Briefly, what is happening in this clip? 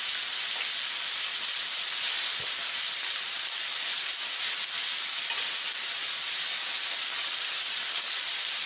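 Pork belly slices sizzling steadily as they fry on a hot griddle.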